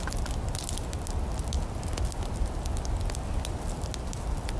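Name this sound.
campfire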